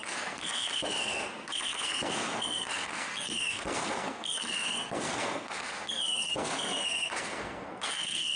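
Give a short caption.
Fireworks display: shells launching and bursting in dense, continuous crackling.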